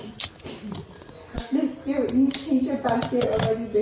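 Plastic wrapping of a toy surprise ball being cut and picked open: scattered sharp clicks and crinkles, with one loud snap about one and a half seconds in.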